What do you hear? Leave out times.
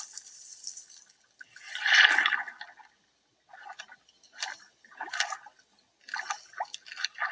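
Water sounds.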